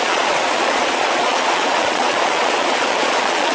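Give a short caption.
Meltwater stream in a rocky gully, a steady rush of running water.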